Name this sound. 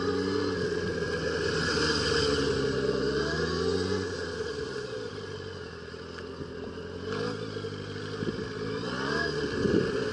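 motorcycle engine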